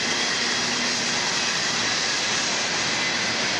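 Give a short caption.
A Union Pacific freight train's boxcars and empty flatcars rolling past: a loud, steady roar of steel wheels on the rails, with faint high-pitched tones running through it.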